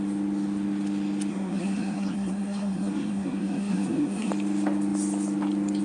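Microwave oven running with a steady low hum, with a few faint clicks scattered through it.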